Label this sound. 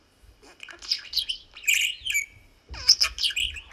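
budgie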